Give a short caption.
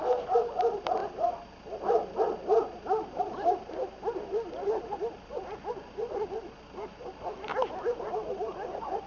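Several dogs barking at a brown bear, rapid overlapping barks that keep up without a break.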